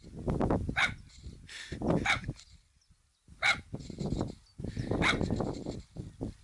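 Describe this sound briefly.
A standard poodle barking repeatedly.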